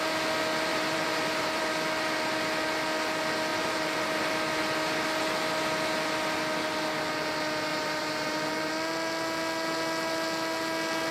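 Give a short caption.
Electric motor and propeller of an FX-61 flying wing RC plane running steadily in flight, heard from the onboard camera with a rush of air noise underneath. The pitch sags slightly.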